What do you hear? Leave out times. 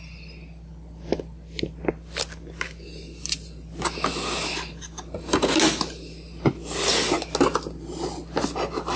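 Cardboard toy box and clear plastic blister packaging being pulled open by hand.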